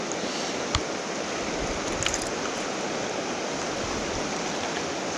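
A shallow mountain stream running over a rocky riffle, a steady rush of water, with a small click about half a second in.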